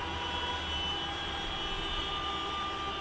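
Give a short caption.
Traffic jam.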